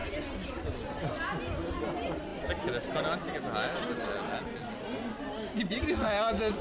hallein, strautbrausswerfen
simone und david und alle
Hallein, Austria, 18 July